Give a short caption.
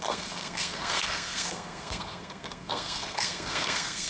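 Pages of a softcover photobook with a PVC jacket being turned by hand: repeated paper rustles and soft flicks with short pauses between them.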